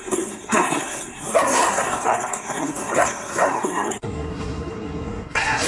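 Dogs yipping and whimpering, mixed with people's voices. A hard cut a little past three and a half seconds in changes the sound to a quieter stretch, with another short pitched call near the end.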